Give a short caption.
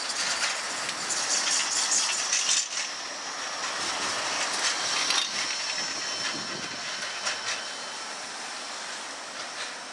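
Bombardier Flexity 2 tram running on street track.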